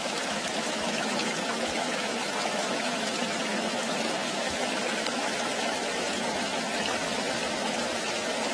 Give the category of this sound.
Sound effects > Natural elements and explosions